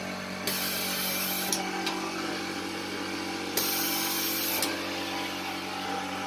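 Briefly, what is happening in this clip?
Locally built ventilator running: a steady motor hum.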